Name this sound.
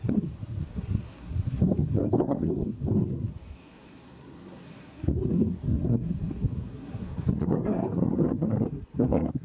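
wind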